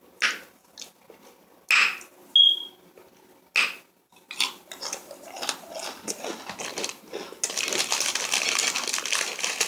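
Close-miked mouth sounds: a few sharp wet smacks or pops, one with a brief squeak, then crunchy chewing of a lemon cookie. The chewing begins about halfway through and grows louder and denser near the end.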